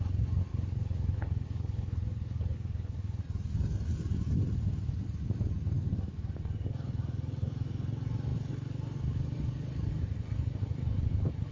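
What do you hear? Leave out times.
Motorcycle riding at a steady cruise, heard from the saddle as a continuous low, uneven rumble of engine and road.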